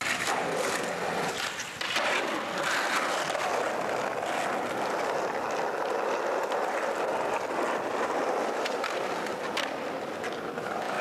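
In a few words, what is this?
skateboard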